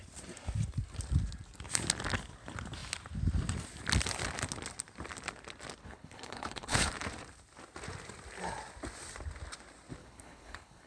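Footsteps scrambling over loose rock debris and soft sand: irregular crunches, scuffs and knocks with occasional low thuds.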